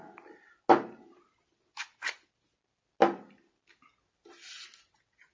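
Brass cover sleeves and parts of a smart lock cylinder knocking on a wooden table as the lock is taken apart. There are three sharp knocks, each with a short ring: one at the start, one about a second in and one a little past three seconds. Two quick light clicks come around two seconds, and a brief rustle follows near the end.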